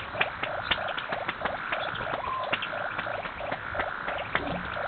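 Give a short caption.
Night chorus of frogs calling at a waterhole.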